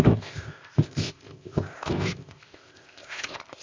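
Scattered light knocks and clatters, about seven at irregular spacing, from gear being handled in a canoe.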